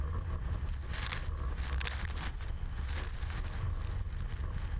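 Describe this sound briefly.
Typhoon wind buffeting the microphone with a constant low rumble, and heavy surf breaking on the rocks.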